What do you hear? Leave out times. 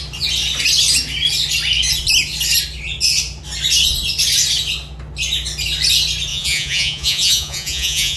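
Fischer's lovebirds chattering: a dense, unbroken stream of rapid, shrill chirps and squawks, with a steady low hum underneath.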